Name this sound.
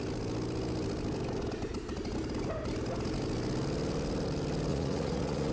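car engine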